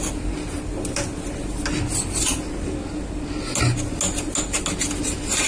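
Kitchen knife cutting through soft yeast dough and knocking against a stone countertop: scattered light clicks and short scrapes, busiest around the middle and near the end.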